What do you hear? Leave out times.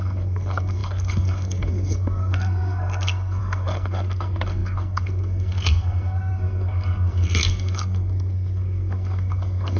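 A young monkey biting and chewing a raw cucumber, with many short crunching bites.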